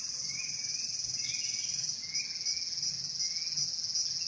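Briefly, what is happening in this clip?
Insects calling in a steady, high-pitched chorus.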